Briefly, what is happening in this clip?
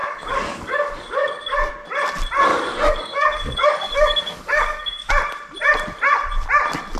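Scent hound giving voice on a hare's trail.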